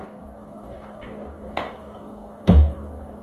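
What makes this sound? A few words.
squeeze bottle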